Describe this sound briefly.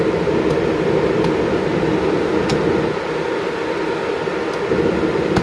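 Steady whir of computer cooling fans, with a few faint key clicks as a command is typed on a keyboard.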